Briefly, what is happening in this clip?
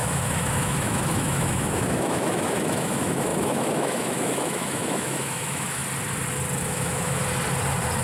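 Palesse GS12 combine harvester running steadily as it harvests wheat, a low even hum, under a steady high chirring of insects in the grass.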